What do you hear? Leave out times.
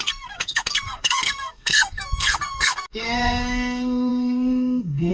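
A baby's toy squeaking.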